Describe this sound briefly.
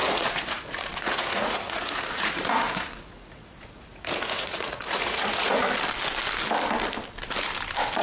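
Clear plastic packaging bags crinkling and rustling as the bagged raclette pans and spatulas are handled and unpacked.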